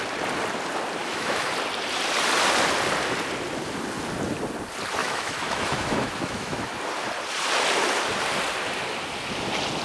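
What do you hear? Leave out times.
Small waves breaking and washing up a sandy beach.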